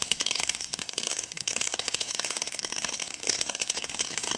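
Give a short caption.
Wire-feed (MIG) welding arc from a Lincoln welder crackling and sizzling steadily as a bead is run on the heavy steel of a Cat D5C dozer's blade ball.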